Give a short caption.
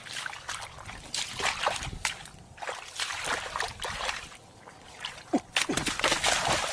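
Irregular squelching and splashing of footsteps through mud and shallow water.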